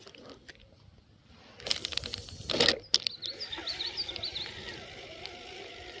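Two brief rushing sounds about one and a half and two and a half seconds in, then a spinning reel being cranked on a retrieve, a faint steady whirr. A bird chirps a few times over it.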